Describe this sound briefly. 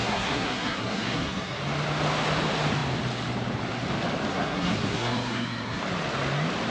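Surf washing onto the beach in repeated swells, with wind on the microphone. Under it a motorboat engine drones, its pitch rising and falling.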